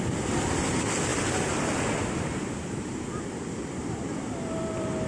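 Sea waves washing onto the beach, with wind buffeting the microphone; the surf swells louder about half a second in and eases off after.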